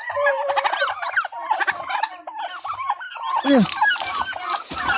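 Newly hatched turkey poults peeping in a dense chorus of short rising chirps. A lower falling call from an adult turkey comes about three and a half seconds in, and straw rustles near the end.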